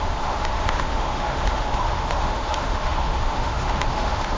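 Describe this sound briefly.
Bicycle ridden through the rain on a wet road: a steady wash of tyre spray and rain noise with a low wind rumble on the microphone, scattered ticks of raindrops hitting the camera, and a steady high hum running underneath.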